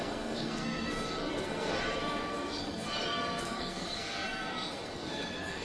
ambiance pendant le tournage de pigalle la nuit
Paris, France